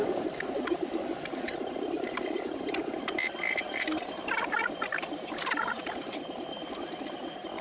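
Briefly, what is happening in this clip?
Scattered clicks and light knocks of hands working on the fittings and wiring of a Ford Barra inline-six engine, over a steady background noise.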